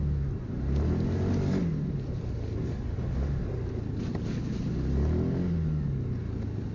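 Small scooter engine running while riding, its pitch rising and falling a couple of times with the throttle.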